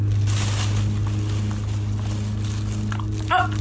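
A plastic bag crinkling faintly about half a second in, over a steady low hum. A short vocal 'uh' comes near the end.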